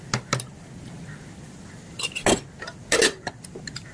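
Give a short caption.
Scattered clinks and knocks of a spoon against dishes and plates as food is served, with about a dozen sharp, separate sounds.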